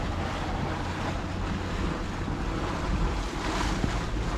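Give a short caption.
Steady rushing hiss of steam and boiling water from a volcanic hot-spring pool, mixed with wind buffeting the microphone.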